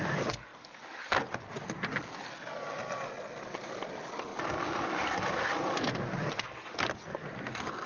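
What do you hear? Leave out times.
Skateboard wheels rolling over rough concrete, a continuous gritty rumble.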